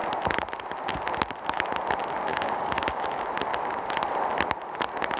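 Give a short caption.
Waterfall pouring onto rocks into a pool, a steady rush of falling water.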